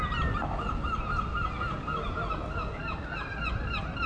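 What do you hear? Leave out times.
Gull calling overhead.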